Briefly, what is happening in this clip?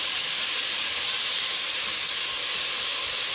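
Diced tomato, onion, garlic and ginger sizzling steadily in hot cooking oil in a stainless steel pot while being stirred with a spatula, the sauté stage of the dish.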